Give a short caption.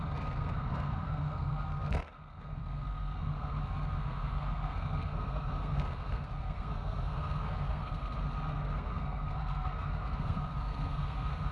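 Wind rushing over a bike-mounted camera's microphone on a fast road-bike descent, a steady, heavy low rumble.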